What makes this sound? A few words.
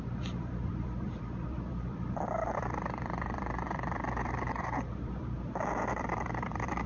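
puppy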